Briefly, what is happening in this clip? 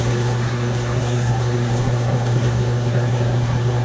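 A steady low hum with a constant drone of several held tones above it, unchanged throughout.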